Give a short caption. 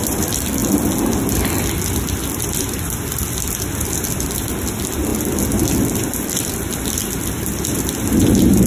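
Heavy thunderstorm: steady downpour of rain on the street and pavement.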